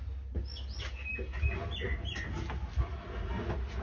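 A small bird chirping, a quick run of short high calls in the first half, with a few knocks of a wooden plank being handled.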